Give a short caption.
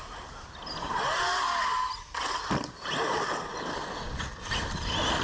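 Brushless electric motor of an Arrma RC car whining up and down as the throttle is punched and eased, over the rush of tyres on loose dirt.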